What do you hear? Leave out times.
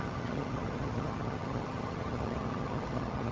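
Steady mechanical hum: a low, even drone under a hiss, with no knocks or changes.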